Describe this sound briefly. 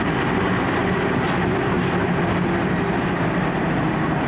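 KAI CC 206 diesel-electric locomotive running light past at close range, with its engine running and its wheels on the rails giving a steady, loud, continuous sound.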